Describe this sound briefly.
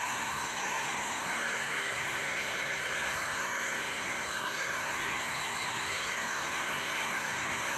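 Electric heat gun running steadily, its fan blowing a constant airy hiss as it is swept over wet resin to push the poured colours around, the tone shifting slightly as the nozzle moves.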